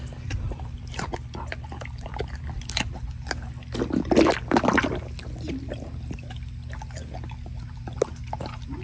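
Scattered wet clicks, smacks and small splashes from a black big cat with its mouth at the water in a shallow pool, busiest about three and a half to four and a half seconds in.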